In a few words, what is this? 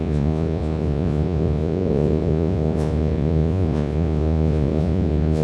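engine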